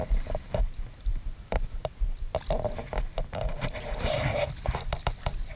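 Water sloshing and splashing as a hooked fish is played toward a landing net held in the water, with many short clicks and knocks throughout.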